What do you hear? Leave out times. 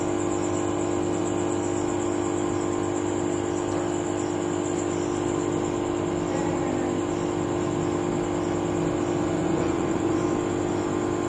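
Aquarium pump humming steadily: a low, even mechanical hum that holds one pitch.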